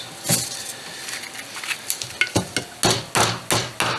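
Metal lid of a can of wood stain being knocked down shut by hand: a series of sharp knocks that come quicker and louder in the second half.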